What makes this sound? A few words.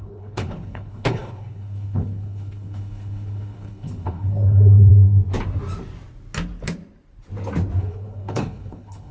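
elevator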